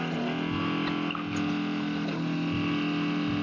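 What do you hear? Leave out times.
An engine running steadily, its pitch stepping slightly a few times, with faint clicks and taps over it.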